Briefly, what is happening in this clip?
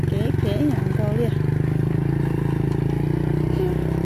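Small motorcycle engine running steadily at low revs.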